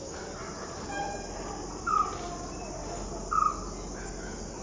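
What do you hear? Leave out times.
Outdoor insect chorus, a steady high-pitched trilling.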